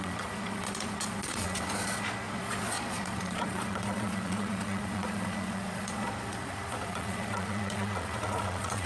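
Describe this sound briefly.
Scattered light metallic clicks and clinks of steel shim washers and the split generator pulley half being handled and slid onto the pulley shaft of an air-cooled VW Beetle engine, with a few sharper knocks, over a steady low hum.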